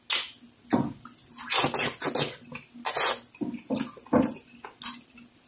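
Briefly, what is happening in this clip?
Close-up mouth sounds of a boiled potato being chewed: a series of short, irregular wet smacks and clicks with quiet gaps between them.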